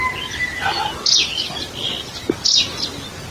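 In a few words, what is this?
bird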